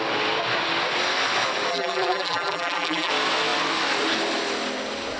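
Two big-block V8 muscle cars, a 1967 Chevrolet Impala SS 427 and a 1968 Plymouth GTX 440, accelerating hard off the line at a drag strip. The engine pitch climbs as they pull away, and the sound eases slightly near the end.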